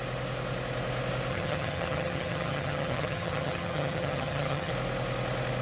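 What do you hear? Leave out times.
Heavy truck's engine running steadily for most of the time.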